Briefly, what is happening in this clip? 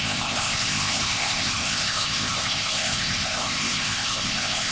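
Motor of a wooden river boat running steadily under way, with a loud, even low pulsing and hiss.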